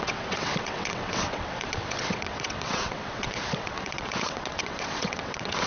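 Wood-charcoal forge fire crackling and popping in many sharp, irregular snaps as it is fanned with air. A low rush of air comes up about five and a half seconds in.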